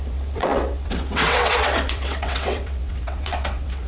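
HDMI cords and small HDMI extender receiver boxes being handled and plugged in on a tabletop: one sharp knock about half a second in, then cables rubbing and rustling, and a few light clicks near the end, over a low steady hum.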